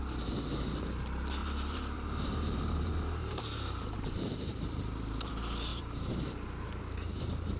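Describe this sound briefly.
Honda Grom's small single-cylinder four-stroke engine running under throttle, its revs rising and falling, with wind noise on the helmet microphone and scattered knocks.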